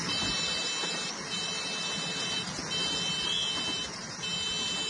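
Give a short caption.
Steady running noise of a train on the track, with a low hum.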